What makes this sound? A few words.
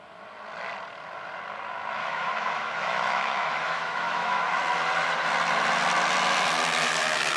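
ATV engine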